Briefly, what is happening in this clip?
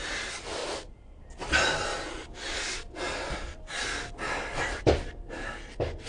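A man gasping and panting hard for breath in quick, repeated breaths while doing Navy SEAL burpees. A few dull low thumps come from his hands and feet landing on the floor.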